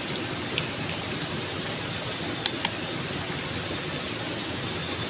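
Steady rushing of flowing river water, with a few faint clicks about a second in and again near three seconds.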